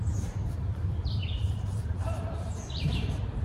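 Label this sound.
bird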